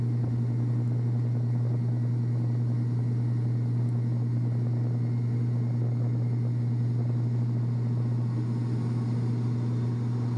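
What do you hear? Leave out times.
Cabin sound of an ATR 42-500's Pratt & Whitney Canada PW127 turboprop engines and six-blade propellers at climb power. There is a steady, loud low propeller drone with a fainter higher hum, over a wash of airflow noise.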